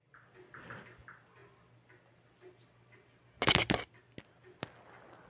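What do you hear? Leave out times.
Close-miked ASMR of fidget toys: soft whispering mixed with the taps, scrapes and crinkles of toys handled right at the microphone.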